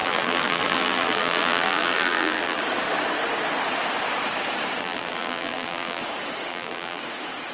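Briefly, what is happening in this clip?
OO gauge model trains running on the layout's track.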